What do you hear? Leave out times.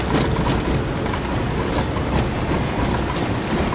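Road and engine noise of a car driving, heard from inside the car.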